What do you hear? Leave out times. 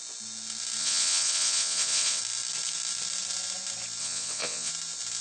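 High-voltage arc from an ignition coil, hissing and crackling between two copper electrodes. The coil driver has a 1 µF microwave-oven capacitor limiting its current to about 30 milliamps.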